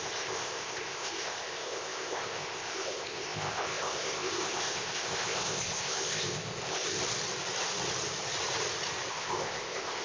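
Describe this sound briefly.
Continuous splashing and churning water from several swimmers flutter-kicking with kickboards in a pool.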